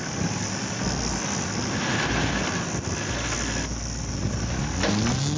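Four-wheel-drive engines running under load as a Suzuki Jimny tows a stuck Toyota Prado up a soft sand track on a snatch strap, with an engine revving up, its pitch rising, about four and a half seconds in.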